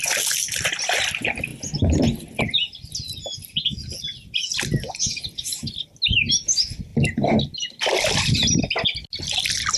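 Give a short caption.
Birds chirping and singing.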